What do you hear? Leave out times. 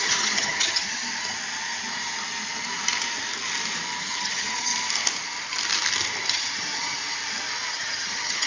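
Motorized lift of a Hot Wheels toy track set running with a steady high whine and a geared, ratcheting clatter as its conveyor carries die-cast cars up the ramp. Sharp plastic clicks and clacks come now and then as cars run along and drop through the track.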